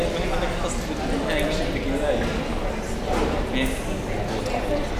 A short 10 minute meditation in the study area on the mezzanine floor above the cafe at the Headington campus of Oxford Brookes University. (Sennheiser 8020s either side of a Jecklin Disk to a SD MixPre6)
Oxford, UK, 14 September, 11:30